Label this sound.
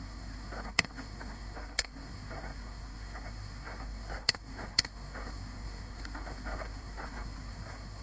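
keyboard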